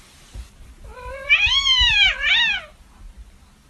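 A kitten meowing once, a drawn-out call lasting nearly two seconds that rises in pitch, dips and rises again before breaking off.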